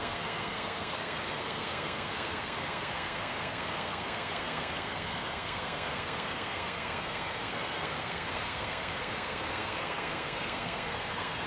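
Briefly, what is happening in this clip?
Steady, loud rushing noise of a blast furnace casting floor during tapping, with molten iron running from the taphole. It stays even throughout, with no distinct knocks or tones.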